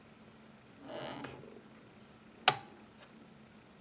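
A single sharp metallic click about two-thirds of the way through, as the long-range volley sight arm on the side of a Lee-Enfield rifle's action is swung up. A faint, brief rustle comes about a second before it.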